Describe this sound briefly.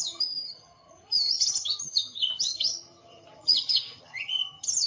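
A white-eye (pleci) singing a rapid, high-pitched run of chirps and quick sweeping notes.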